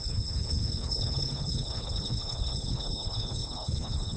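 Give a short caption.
A chorus of night insects calling continuously, several high-pitched trills layered at different pitches without a break, over a low steady rumble.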